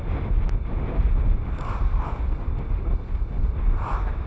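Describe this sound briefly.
Wind buffeting the microphone of a camera riding on a moving bicycle: a loud, steady low rumble, with scattered clicks and short rattles.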